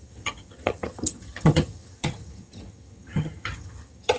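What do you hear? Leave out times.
Cooking-utensil handling: metal tongs clicking and knocking against a frying pan and plates.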